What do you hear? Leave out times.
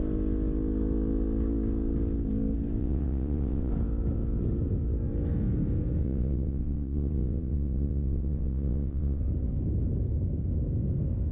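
A sport motorcycle's engine running at road speed under heavy wind rumble on the rider's microphone. The engine pitch falls and changes in steps several times as the bike slows for the curves.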